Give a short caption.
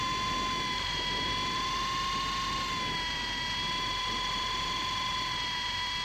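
Electric motor and rotor of an MJX F45 RC helicopter, heard from a camera strapped to its frame.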